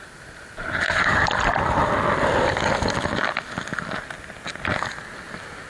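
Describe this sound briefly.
Sea swash on a pebbly sand beach, recorded right at the water's edge: scattered small clicks and taps.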